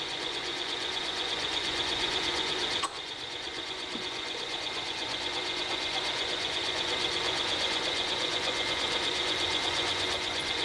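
Milling machine spindle running with a steady high-pitched whine as a drill feeds into an aluminium flange, throwing chips. A single click about three seconds in.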